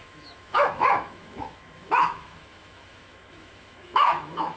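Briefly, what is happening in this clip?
Yorkshire terrier barking: about five short, sharp barks, a quick pair, a single one.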